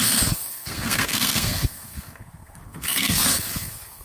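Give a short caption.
Power drill backing the screws out of a lathe faceplate fixed to a wooden vase, in four short bursts of the drill motor.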